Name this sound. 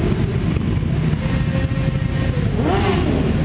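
motorcycle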